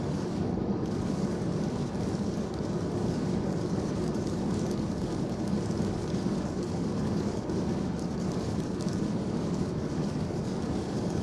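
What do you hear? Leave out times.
Steady road and tyre noise of a car driving at highway speed on wet pavement in the rain, heard from inside the cabin.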